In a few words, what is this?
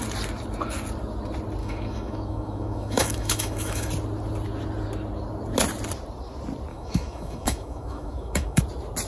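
apple impact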